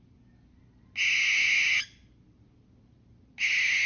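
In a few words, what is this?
owl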